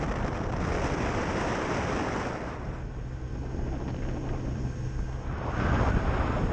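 Wind rushing over the microphone of a camera on a moving motor scooter, with the scooter's engine running underneath. The rush eases about two and a half seconds in, leaving a steady low engine hum, then grows louder again about five and a half seconds in.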